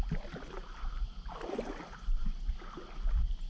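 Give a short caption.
Water sloshing and splashing in uneven surges as someone wades through shallow water, with a few faint clicks.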